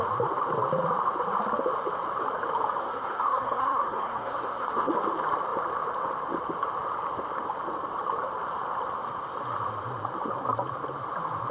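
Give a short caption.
Underwater ambient noise recorded at shallow depth.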